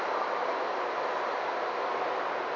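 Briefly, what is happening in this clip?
Car driving on a city street, heard from inside the cabin.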